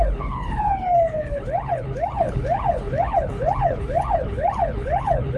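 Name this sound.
siren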